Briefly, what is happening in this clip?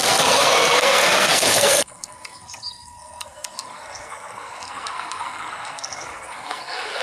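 Radio-controlled scale crawler trucks driving over sandy dirt toward the camera: electric motor and gear whine with tyre noise, growing louder.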